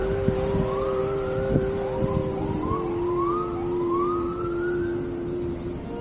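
A siren wails in a series of rising whoops, several in quick succession, over the steady drone of vehicles idling and creeping in traffic.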